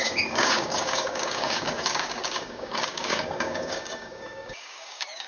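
A floor jack carrying an engine and transaxle rolled across a concrete floor: casters rumbling, with a dense run of clicks and rattles. The sound stops abruptly near the end.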